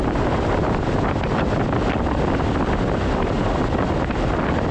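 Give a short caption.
Steady heavy wind rush over the microphone of a bass boat running fast across the water, with the outboard motor's drone underneath.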